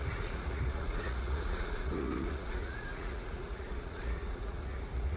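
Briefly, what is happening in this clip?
River rapids rushing and churning as whitewater, heard from water level, with a steady low rumble of wind buffeting the microphone.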